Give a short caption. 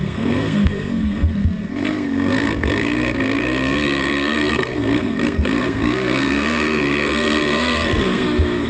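Motocross dirt bike engine, close up, revving hard and backing off again and again as the rider works the throttle and gears around the track.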